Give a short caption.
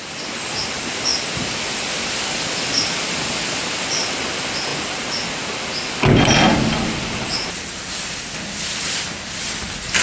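Sheep moving and feeding in straw bedding: a dry, irregular rustling and crackling of straw.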